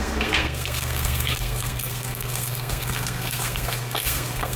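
Bare hand kneading soft butter, sugar and egg yolks in a ceramic bowl: irregular wet squishing strokes of creamed batter.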